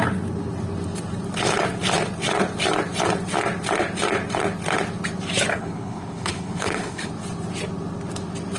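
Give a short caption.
A deck of tarot cards being handled and shuffled by hand. There are a couple of light taps.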